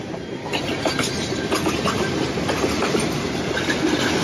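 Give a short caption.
A long freight train's cars rolling past, wheels clicking and clattering over the rail joints, the rumble swelling and dipping as car after car goes by.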